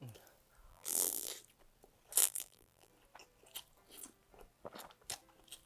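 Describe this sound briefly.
Close-miked eating of chili-oil egg noodles.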